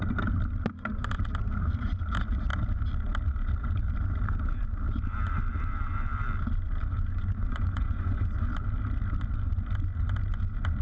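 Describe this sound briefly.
Wind and riding noise on a mountain biker's camera microphone while descending a dirt singletrack: a steady low rush with a mid-pitched buzz, broken by frequent small rattles and knocks from the bike over the rough trail.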